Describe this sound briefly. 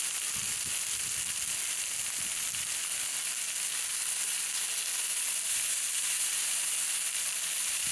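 Whole mackerel and peppers sizzling steadily on a round griddle over a wood fire, with a few short low thumps scattered through.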